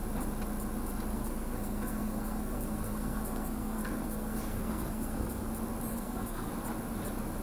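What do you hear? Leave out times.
Steady low mechanical hum with a faint steady tone, from tunnel car wash machinery and the idling car waiting at the wash entrance.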